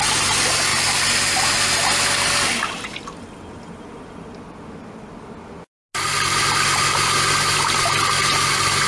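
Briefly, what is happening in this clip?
Electric motor-driven circulation pump running, with a steady low hum, sending water through a hose into a plastic tub where it churns and splashes with air bubbles.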